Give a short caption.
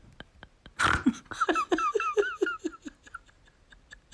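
Large grey dog howling in three wavering, yodelling bouts.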